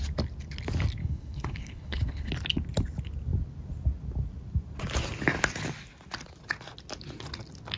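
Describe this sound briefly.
A cat eating flaked fish from a paper plate up close: faint, quick, irregular chewing and lapping clicks, with a few louder smacks along the way.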